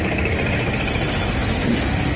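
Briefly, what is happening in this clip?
Road traffic.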